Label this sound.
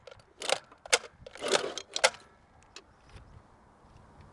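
machine gun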